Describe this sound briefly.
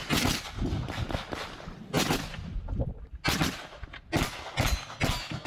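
A shot-timer start beep.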